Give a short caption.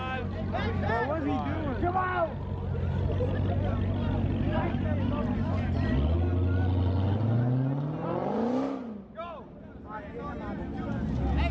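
Dodge Challenger's engine running low and steady.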